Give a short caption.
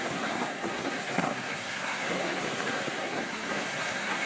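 Diesel excavator engines running under work, a steady hum in the first part.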